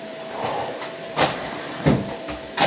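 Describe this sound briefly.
Vacuum cleaner running steadily with a thin whine, while the wand and nozzle knock and bump repeatedly as the floor is vacuumed.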